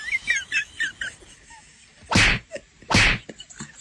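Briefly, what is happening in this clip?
A cat's wavering, warbling cries, broken by three sharp smacks.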